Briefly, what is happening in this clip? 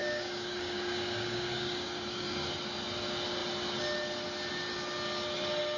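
CNC router cutting a sheet of board: the spindle runs with a steady whine while the bit routs grooves, over the hiss of the dust-extraction hose.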